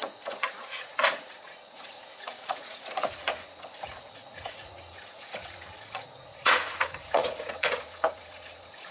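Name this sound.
knocking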